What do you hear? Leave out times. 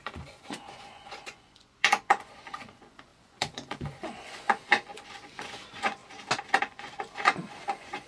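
Small screws being undone with a screwdriver and a circuit board being handled: irregular light clicks, taps and scrapes of metal and plastic, with clusters of sharper knocks now and then.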